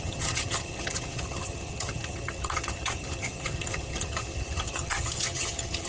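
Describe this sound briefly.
Packaging crinkling and rustling in bursts as new bearings are unwrapped, with a few sharp clicks.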